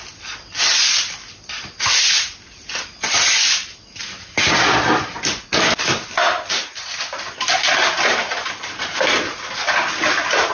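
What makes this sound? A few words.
sweeping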